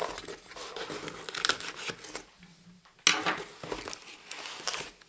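Small cardboard shipping box being handled and its flaps pulled open, with rustling and scraping of cardboard. There is a brief lull near the middle, then the noise starts again suddenly.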